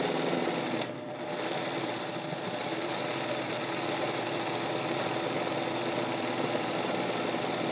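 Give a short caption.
20U-type industrial zig-zag sewing machine running fast and steadily, stitching free-motion embroidery through hooped cloth.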